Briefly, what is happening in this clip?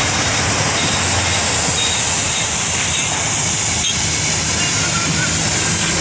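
Loud, steady hissing noise, brightest at the top of the range.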